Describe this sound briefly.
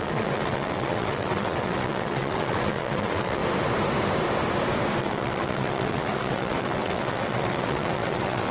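A backcountry river rushing over its stony bed, a steady, even water noise.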